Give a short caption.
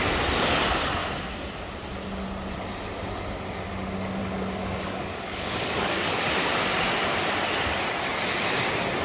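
Small waves breaking and washing up a sandy beach.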